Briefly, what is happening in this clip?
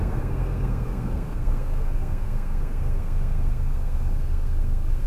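Car driving on winter tyres, heard from inside the cabin: a steady low rumble of engine and tyre road noise.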